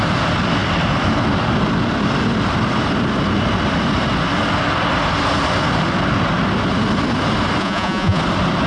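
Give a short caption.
Boeing 777-200's twin turbofan engines running at taxi power: a steady rushing jet noise with a high whine over it, getting a little louder as the airliner comes closer.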